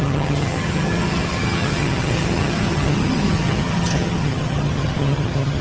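A motor vehicle engine running steadily, getting a little louder over the first seconds and easing off near the end, with a light click about four seconds in.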